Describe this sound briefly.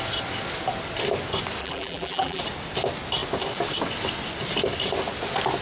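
A screw being turned by hand into a wooden block with the Phillips bit of a small metal multitool held as a T-handle: faint, irregular small clicks and ticks as the tool turns and shifts in the grip.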